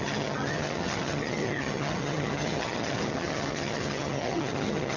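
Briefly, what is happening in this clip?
R46 subway train pulling out of the station and passing close by: a loud, steady running noise with wheel clatter.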